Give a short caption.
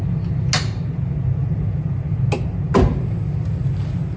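Sharp clicks as the red power switch of a ShopBot Desktop CNC router is worked.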